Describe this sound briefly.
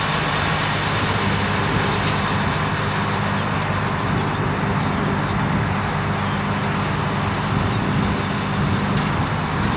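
Mobile crane's diesel engine running steadily at an even speed. A few sharp clanks sound over it.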